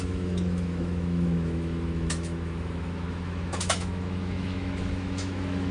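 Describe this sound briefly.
B-Spec race car's engine running at low, steady revs while the car rolls slowly, heard from inside the cabin.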